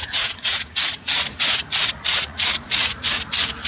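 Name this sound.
spray can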